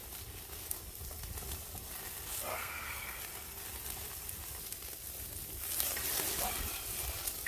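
Straw fire burning under a wire grill of pork belly: crackling flames and sizzling fat over a low rumble. A louder hissing rush of flame comes about six seconds in, and a short pitched sound about three seconds in.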